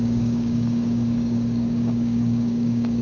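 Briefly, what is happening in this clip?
A steady low electrical hum, with faint high squeaks from newborn Maltese puppies as they nurse.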